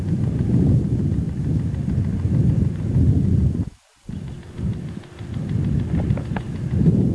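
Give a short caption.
Wind buffeting the camcorder microphone.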